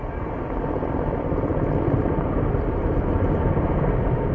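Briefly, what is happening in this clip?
Mil Mi-26 heavy-lift helicopter flying.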